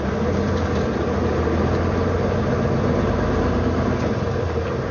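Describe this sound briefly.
Volvo semi-truck's diesel engine running steadily as the truck pulls away at low speed, heard from inside the cab as a low, even drone.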